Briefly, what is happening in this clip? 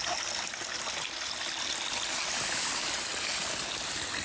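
Shallow woodland stream trickling steadily over mud and fallen spruce needles, heard close up.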